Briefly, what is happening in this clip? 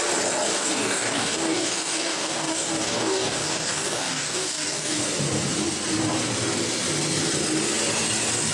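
Model railway trains running round the layout: a steady rolling rattle of small metal wheels on track with the whirr of their electric motors.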